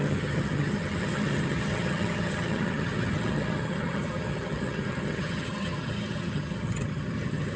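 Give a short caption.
Kubota DC-93 rice combine harvester at work cutting rice.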